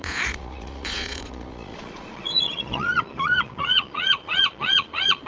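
Two short rustling noises near the start, then a gull calling a rapid series of loud, arching squawks, about three a second, from about two and a half seconds in.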